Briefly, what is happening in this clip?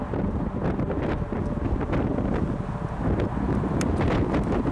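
A dense, loud sound collage of several overlapping emergency sirens wailing up and down over a thick noisy rumble.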